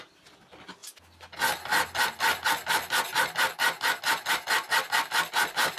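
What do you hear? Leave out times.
Short, irregular bursts of noise as screws are driven through washers into a wooden jig to clamp a 5160 steel knife blank.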